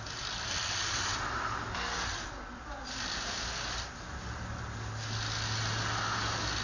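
Plastic needles of artificial Christmas tree branches rustling and scraping in repeated rasping strokes, each about a second long, as they are worked at a branch-twisting machine, over a steady low hum.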